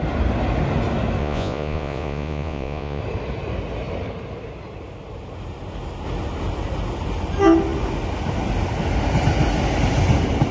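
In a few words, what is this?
train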